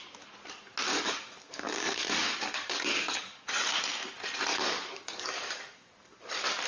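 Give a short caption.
Timberland boots stomping on and grinding the shattered pieces of a plastic kit model car: irregular cracking, crunching and snapping of hard plastic, in clusters with short pauses between.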